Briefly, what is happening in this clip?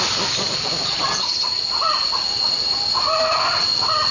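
Farm poultry calling over and over in short clucking bursts, over a steady high insect drone.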